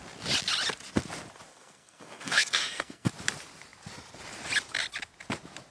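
Boots crunching in dry snow and a ski being handled, in three crunchy bursts about two seconds apart, with a few sharp clicks and knocks between them.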